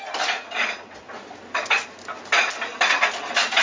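A kitchen knife scraping and cutting at a whole skipjack tuna on a plastic cutting board: a series of short rasping strokes, coming thickest in the second half.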